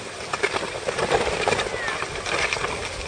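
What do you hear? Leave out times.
Skis sliding and scraping over packed snow.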